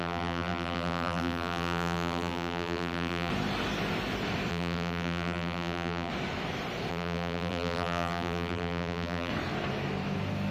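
Busy road traffic passing close by: motor scooters, cars and a small truck driving past, engines running over steady tyre noise.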